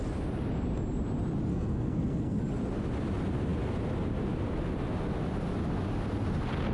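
Freefall airflow rushing over the camera microphone during a BASE jump, a loud steady roar that cuts off suddenly near the end, typical of the parachute opening.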